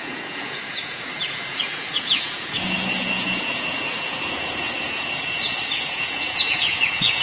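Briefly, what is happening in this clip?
Forest ambience: a steady insect drone, with birds calling in short sharp chirps in two clusters and a buzzy, rapid trill between them.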